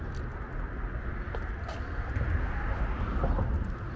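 Steady traffic noise from Interstate 95, an even wash of tyres and engines like white noise.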